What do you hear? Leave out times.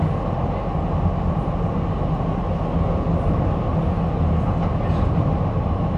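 Tram running between stops, heard from inside the car: a steady rumble of wheels on rail and running gear, with faint clicks now and then.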